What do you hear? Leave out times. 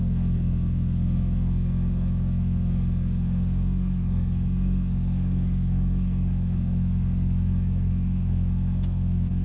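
Mini Countryman S's turbocharged four-cylinder cold-starting through a catless downpipe.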